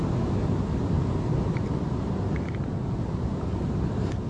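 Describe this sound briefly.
Steady rushing of flowing river water, loud and unbroken.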